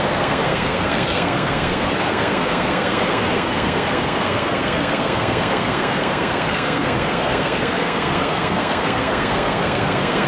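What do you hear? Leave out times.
Shallow mountain trout creek running over rocks: a steady rush and ripple of flowing water.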